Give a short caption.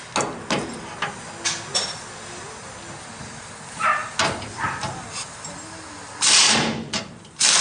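Air-powered impact wrench running in several short bursts on a bumper bracket bolt.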